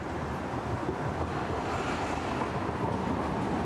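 Steady city street noise, the hiss of traffic on wet roads, growing slightly louder over the few seconds.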